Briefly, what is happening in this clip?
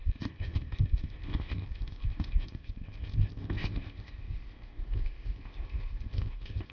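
Downhill mountain bike clattering over a rocky dirt trail at speed: tyres crunching on gravel and loose stones, chain and frame knocking over the bumps, under a steady low rumble.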